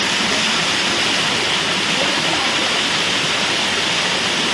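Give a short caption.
Waterfall pouring down a steep rock face and splashing onto the rocks below: a steady, even rush of falling water.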